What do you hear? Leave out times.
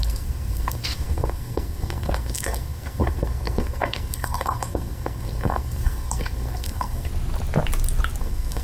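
Close-miked mouth sounds of eating soft ice cream and sherbet from a plastic spoon: wet lip smacks and tongue clicks, scattered and irregular, with a couple of longer swells of smacking, over a steady low hum.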